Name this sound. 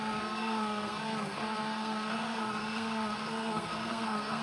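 blender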